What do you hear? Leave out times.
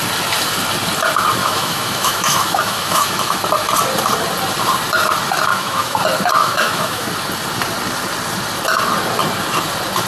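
Meatballs sizzling steadily in a frying pan.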